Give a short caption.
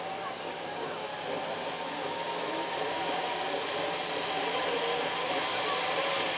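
Zip line trolleys running down two taut cables, a steady whirring hiss that grows louder as the riders come closer.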